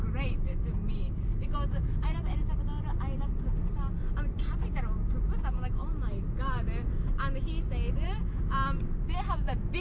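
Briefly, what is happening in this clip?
Steady low road and engine rumble inside the cabin of a moving Nissan car, under people talking.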